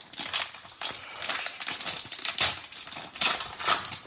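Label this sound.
card pack wrapper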